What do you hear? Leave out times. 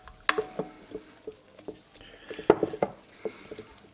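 Wooden spoon stirring flour into a wet dough mixture in a glass bowl, with irregular knocks and scrapes of the spoon against the glass.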